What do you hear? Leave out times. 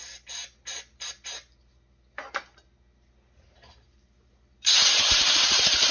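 Compressed-air blow gun blowing out the decompression valve passage of a McCulloch PM 700 chainsaw. A few brief puffs come first.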